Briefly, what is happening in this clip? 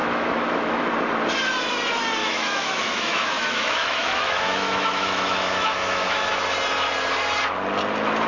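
Sawmill machinery running and sawing wood: a steady mechanical drone with a high saw whine. The pitch drops and climbs back several times as the load on the saw changes.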